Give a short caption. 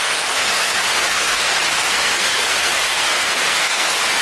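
Steady rain falling, an even hiss with scattered ticks of drops striking nearby surfaces.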